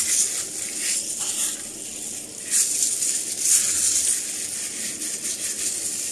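Soft rustling and squishing of plastic-gloved hands working blended avocado paste through hair, in a few brief swells over a faint steady hiss.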